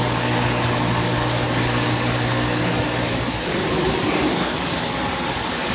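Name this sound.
CNC machine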